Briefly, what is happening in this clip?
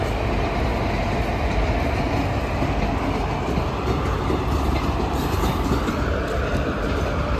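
Passenger train running past on the station tracks: a steady rumble and rattle of its wheels on the rails.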